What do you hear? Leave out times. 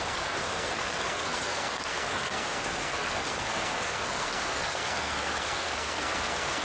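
Steady rain falling, with a constant hiss and scattered drops ticking.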